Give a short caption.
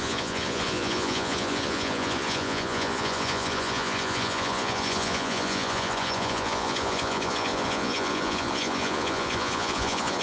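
Miniature live steam locomotive running along the track, its exhaust chuffing in a fast, steady beat with the rattle of the wheels on the rails.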